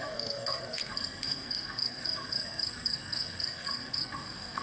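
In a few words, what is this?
cricket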